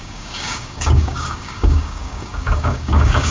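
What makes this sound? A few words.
stirring utensils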